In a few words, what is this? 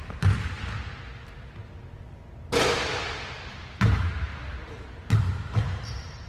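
basketball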